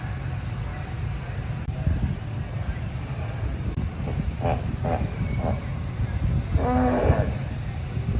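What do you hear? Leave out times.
Recorded dinosaur roars and growls played over outdoor loudspeakers, a deep, low sound.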